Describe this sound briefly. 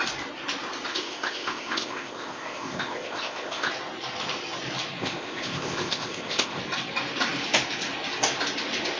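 Model trains running on a layout: a light, irregular clicking of small wheels over the rail joints.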